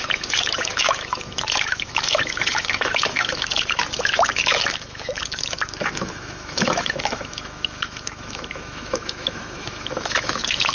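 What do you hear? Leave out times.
Water trickling from a funnel and dripping and splashing into a plastic tray as a water-driven kinetic sculpture turns. There are dense spells of quick drips with two quieter lulls.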